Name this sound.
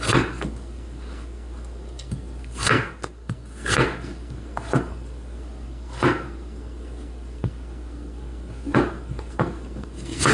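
knife chopping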